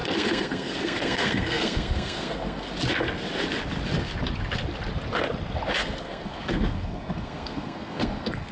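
Wind on the microphone over water lapping around a small skiff moored against a concrete piling, with scattered sharp knocks and clunks, the loudest about six seconds in.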